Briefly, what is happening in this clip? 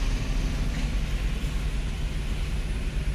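Steady rumble of motor vehicles and engine noise.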